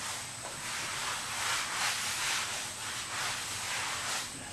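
Rustling and rubbing from hands handling things close to the microphone, rising and falling in several swells.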